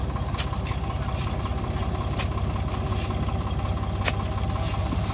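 Sonalika DI 750 tractor's diesel engine running steadily at idle while its hydraulic tipping trailer is raised to dump a load of sand, with a few sharp clicks.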